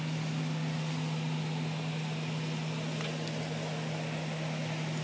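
Steady low mechanical hum under an even hiss of moving air, from equipment running inside a motorhome, with a couple of faint ticks about three seconds in.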